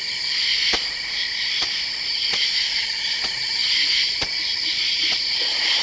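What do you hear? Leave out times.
Crickets chirping in a steady night chorus.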